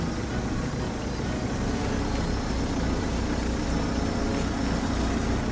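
A heavy vehicle engine running steadily at an even level with a deep rumble, with no change in speed.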